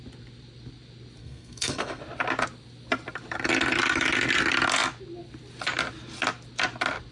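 Dice dropped through a dice tower, clattering for about a second near the middle, with separate light clicks before and after.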